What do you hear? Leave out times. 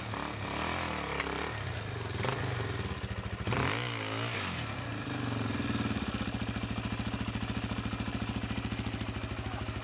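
Trail motorcycle engine working the bike over a fallen log.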